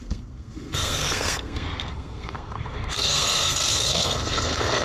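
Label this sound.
spray can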